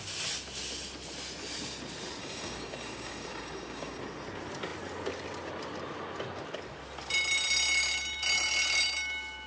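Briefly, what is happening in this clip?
Grand-scale live steam locomotive hissing loudly with open steam valves.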